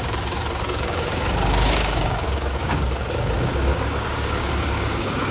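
Light truck's diesel engine running at low revs as the truck moves off slowly, a steady low rumble that swells slightly about one and a half seconds in.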